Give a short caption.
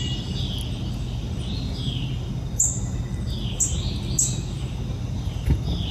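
Wild songbirds calling.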